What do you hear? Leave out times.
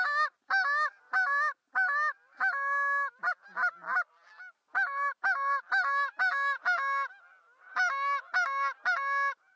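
Canada goose call blown by a hunter: rapid runs of short honks, a few drawn out longer, broken by brief pauses. The calling is meant to bring a flock of Canada geese in to the decoys.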